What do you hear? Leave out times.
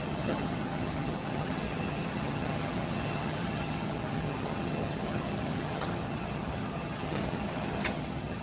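Steady jet-turbine whine and low hum of aircraft running on the apron.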